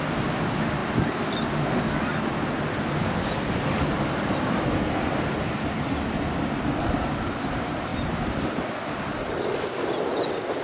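Wind buffeting the microphone over the steady rush of waves and boat wash, with the drone of center console boats' outboard engines running through the inlet.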